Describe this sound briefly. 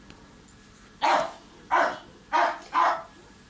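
Dog barking: four short barks in quick succession.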